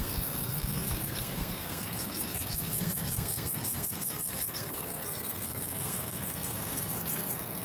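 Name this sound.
insect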